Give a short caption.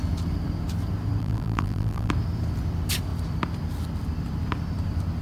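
Tennis ball bounced several times on a hard court before a serve: a few light, sharp taps at uneven spacing over a steady low hum.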